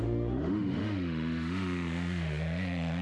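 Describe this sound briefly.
Dirt bike engine being ridden hard around a motocross track, its pitch repeatedly climbing and dropping as the throttle is opened and closed and the gears change.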